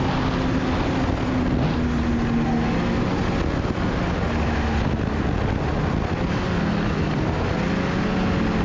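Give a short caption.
Snowmobile engine running under way, its pitch rising and falling again and again as the throttle is worked, over a steady rush of track and wind noise.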